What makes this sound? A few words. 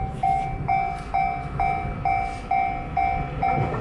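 level crossing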